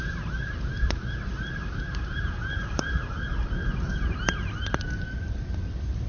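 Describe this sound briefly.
Wood fire in a fire pit crackling with scattered sharp pops over a low rumble.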